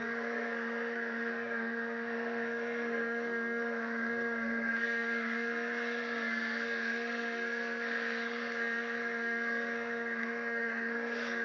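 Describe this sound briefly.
A single knock.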